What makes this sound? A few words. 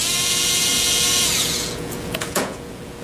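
power screwdriver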